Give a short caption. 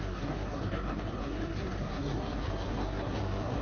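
Tractor engine running steadily as it powers a brick-making machine through its chain and gear drives, a constant low mechanical drone with no change in speed.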